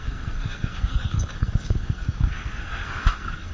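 An American Bulldog–Pit Bull mix and an Australian Shepherd play-wrestling at close range: irregular scuffling and bumping on grass, with two sharp clicks near the end.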